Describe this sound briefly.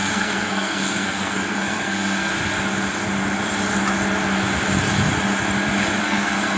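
Caterpillar 627G twin-engine wheel tractor-scrapers, coupled as a push-pull pair, running their diesel engines steadily under load.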